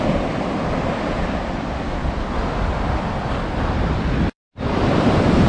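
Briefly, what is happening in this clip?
Gulf surf breaking and washing up a sandy beach, with wind buffeting the microphone.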